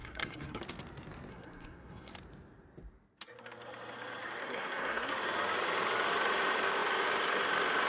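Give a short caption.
A few loud sharp bangs and knocks from a film fight scene that die away.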